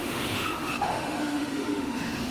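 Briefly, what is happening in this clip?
CNC metal spinning machine forming a steel blank, the forming roller pressing on the spinning steel: a steady rasping, grinding noise with a high whine that comes and goes.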